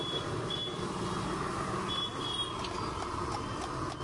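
Steady busy street noise, mostly traffic, with a few short high-pitched beeps.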